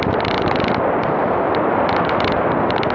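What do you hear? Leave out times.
Off-road vehicle driving over a rutted dirt road: a steady rumble of running gear and road noise, with rapid clatter and knocks throughout as the body and the bonnet-mounted camera bounce over the bumps.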